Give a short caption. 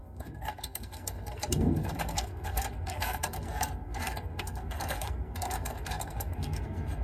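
Quick, irregular clicking and ticking of a small fitting handled and turned by fingers, as the electrical whip's connector is fitted onto a new well-pump pressure switch.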